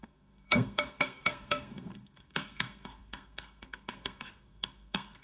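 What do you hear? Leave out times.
A metal spoon clinking against a glass bowl while stirring clear glue and detergent activator into slime.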